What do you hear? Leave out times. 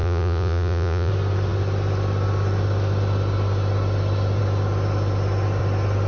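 Heavy diesel engine of an earthmoving machine running steadily at a constant low pitch, with small rises and falls in engine note.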